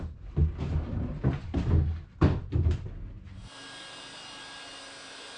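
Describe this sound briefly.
Wooden floor panels knocking and clattering as they are lifted and moved, a string of sharp wooden knocks.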